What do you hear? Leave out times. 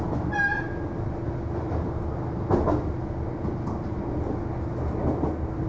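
Interior running noise of an Irish Rail 8300 class DART electric train under way: a steady rumble and hum with scattered clicks and knocks.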